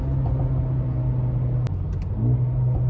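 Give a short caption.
Mercedes-AMG A35's turbocharged four-cylinder engine accelerating hard through the gears, heard from inside the cabin, its note climbing and dropping at each upshift.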